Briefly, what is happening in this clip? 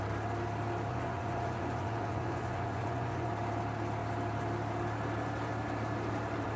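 Tractor diesel engine running steadily under load, driving a hydraulic auger hole digger as it bores into soil and lifts out.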